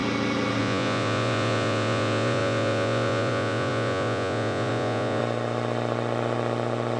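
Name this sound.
V8 engine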